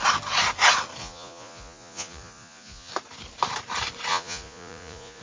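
Knife sawing through raw pork on a wooden cutting board, in short runs of strokes with a few sharp taps of the blade on the board in between.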